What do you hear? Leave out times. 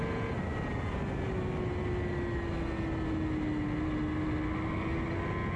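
Kawasaki ZX-10R's inline-four engine at race pace heard from the bike itself, its pitch climbing and dropping several times as the rider accelerates and backs off through a run of corners, over a constant rush of wind noise.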